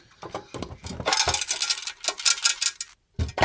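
Metallic clatter and scraping from a sheet-aluminium instrument enclosure and its chassis being handled: a dense run of clinks and rubbing from about half a second in, then a few separate knocks near the end.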